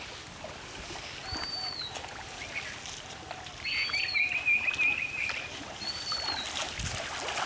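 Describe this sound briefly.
Water sloshing as a man wades in a pond.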